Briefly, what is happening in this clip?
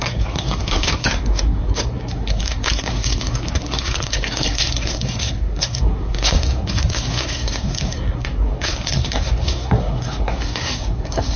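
Paper cards and a clear plastic sleeve rustling and crinkling as they are handled, in irregular bursts, with short tearing sounds of adhesive being peeled and a few light taps.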